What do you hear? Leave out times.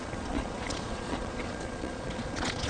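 A person chewing crispy fried chicken, with irregular crunches.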